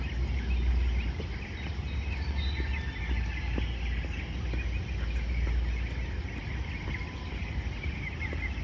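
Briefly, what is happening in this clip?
Outdoor evening ambience: insects chirring steadily with scattered small bird chirps, over a low rumble.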